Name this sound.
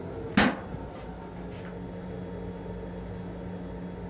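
toilet lid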